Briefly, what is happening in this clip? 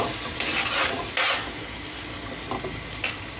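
Knife blade scraping chopped fresh tomatoes across a wooden chopping board into a hot frying pan, where they sizzle. A few short scrapes come first.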